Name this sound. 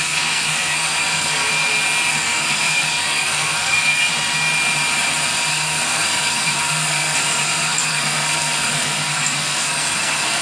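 cordless drill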